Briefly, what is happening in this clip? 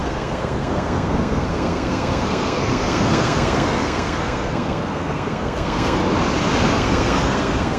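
Ocean surf breaking and washing up a sandy beach.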